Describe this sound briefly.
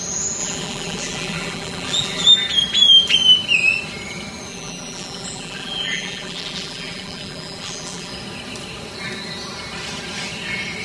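Birds chirping and calling.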